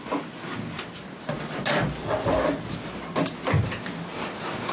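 Newspaper being taped: a few short crackles and taps of paper and sticky tape, the loudest about two seconds in.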